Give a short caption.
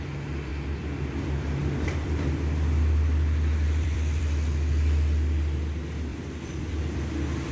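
State Railway of Thailand passenger train rolling slowly along the platform, its coaches passing one after another over a steady low drone.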